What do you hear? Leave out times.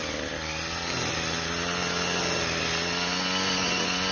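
Troy-Bilt TB80EC 27cc two-stroke string trimmer engine running, revving up and down on a test run after its gearbox was replaced.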